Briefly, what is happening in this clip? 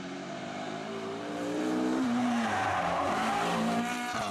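Rally cars at full attack on a tarmac stage, several passing one after another: engines revving hard and rising and falling in pitch through gear changes, with tyres squealing at times.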